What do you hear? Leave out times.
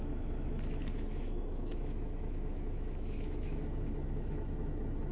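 Mercedes-Benz Citaro city bus idling at a stop, heard from behind at its rear-mounted engine: a steady, even engine note with a low rumble that holds unchanged throughout.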